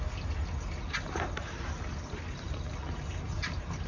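Water dripping, a few separate drips or small wet clicks over a low steady hum.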